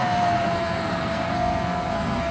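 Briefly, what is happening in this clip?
Heavy farm machinery running: a forage harvester chopping maize and a Ford 8670 tractor's six-cylinder diesel pulling a silage trailer alongside.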